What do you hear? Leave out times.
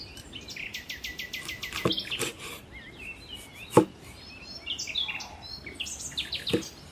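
Birds calling in repeated runs of rapid high chirping notes, over sharp clicks and taps of a metal spoon against a ceramic bowl as chopped chilli, garlic and shallot are mixed.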